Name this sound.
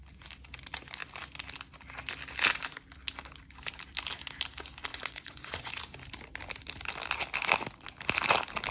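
candy wrapper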